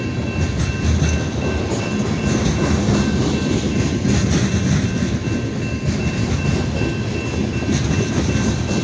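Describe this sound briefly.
BNSF covered hopper cars of a grain train rolling past at a level crossing: a steady rumble with the wheels clattering over rail joints.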